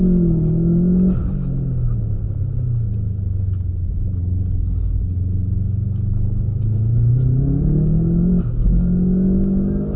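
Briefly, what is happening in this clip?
Subaru's flat-four engine driven hard round a track: the revs climb and fall several times as it accelerates, eases off and shifts.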